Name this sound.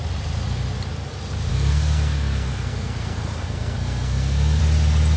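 Jeep engine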